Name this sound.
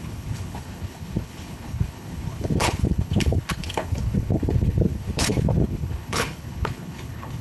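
sword cut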